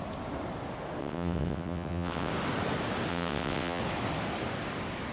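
Ocean surf washing and breaking in shallow water, with wind buffeting the microphone. About two and a half seconds in, the hiss of the water gets brighter and fuller.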